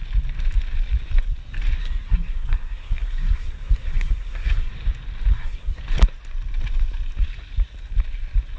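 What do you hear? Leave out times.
Scott Spark mountain bike ridden fast down a dirt trail, heard through an action camera's microphone: a dense, rapid low thumping from wind and trail shocks, with scattered sharp clicks and rattles from the bike. The rider calls the thumping his heartbeat.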